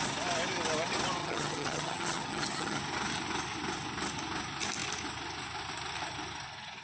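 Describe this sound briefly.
A mobile crane's diesel engine running as it holds an overturned pickup truck up in its slings.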